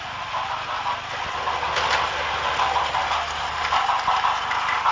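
Takara Tomy Plarail toy trains running on plastic track: a steady whir of their small battery motors and gearing, with the light clatter and a few sharp clicks of wheels over the track joints.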